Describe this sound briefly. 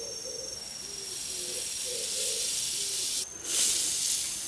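A scallop cooking in its own shell with melting butter over a charcoal shichirin, the butter and juices sizzling.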